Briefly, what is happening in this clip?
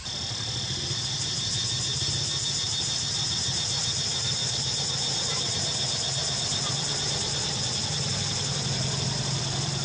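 Insects buzzing steadily in the trees, several high pulsing tones together, over a low steady engine rumble of road traffic.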